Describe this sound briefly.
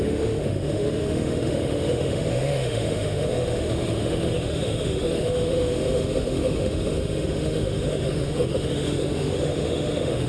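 ATV (quad bike) engine running close to the microphone while riding on sand, its pitch rising and falling with the throttle.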